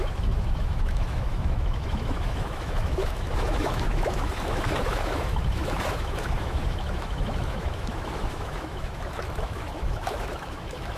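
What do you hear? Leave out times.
Water splashing and pouring from a Komatsu excavator's bucket in several irregular surges, over the low, steady rumble of the excavator's engine.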